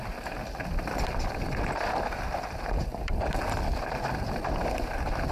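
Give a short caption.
Mountain bike descending a dirt trail at speed: tyres rolling over packed dirt and fallen leaves, with wind buffeting the camera microphone and a few sharp clicks and knocks from the bike over bumps.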